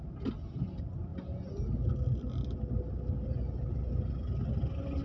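Car engine and road noise heard from inside a slowly moving car, the engine note rising a little and getting louder about two seconds in, with a light click about half a second in.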